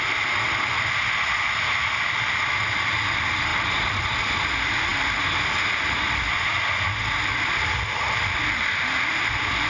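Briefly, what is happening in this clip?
Loud, steady rush of freefall wind buffeting the skydiver's camera microphone.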